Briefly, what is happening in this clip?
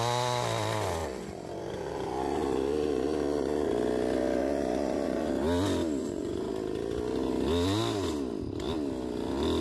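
Two-stroke chainsaw cutting through the branches of a felled tree.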